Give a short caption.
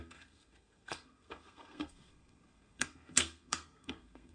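Metal parts of a Stanley 75 bullnose plane clicking and knocking against each other and on the table as the plane is put back together: a string of separate sharp clicks.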